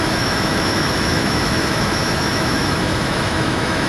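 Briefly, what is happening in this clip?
Electric motor and propeller of an FPV Raptor model plane running at a steady cruise: a constant whine with several held tones over rushing wind, picked up by the camera on board the plane.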